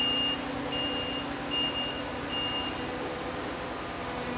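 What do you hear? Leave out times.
Claas Lexion 770 combine's diesel engine running steadily as the machine moves slowly past.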